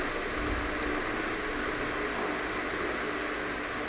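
Steady background hiss and room noise from the recording microphone, with no distinct events.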